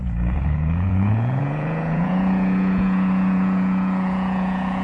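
Toyota 4x4's engine revving up over about two seconds and then held at high revs under load as it climbs a steep dirt slope, easing off right at the end.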